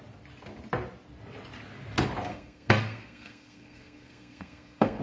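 Lower kitchen cabinet being opened and shut while a container of sugar is taken out: about five separate knocks and bumps, the sharpest about three seconds in.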